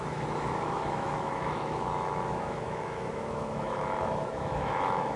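Bamboo flutes on high-flying Vietnamese kites droning together as a chord of steady tones that swells and fades about once a second, over a low wind rumble.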